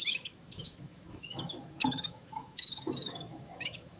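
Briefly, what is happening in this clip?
Red-fronted serin singing.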